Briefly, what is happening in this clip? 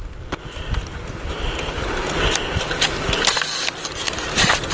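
Riding a bicycle with the recording phone in hand: wind buffets the microphone in a steady low rumble.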